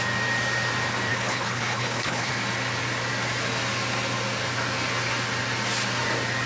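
Steady low machine hum with even room noise, broken by a few light clicks; the sharpest comes a little before two and a half seconds in.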